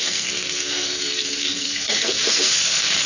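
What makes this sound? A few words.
frying food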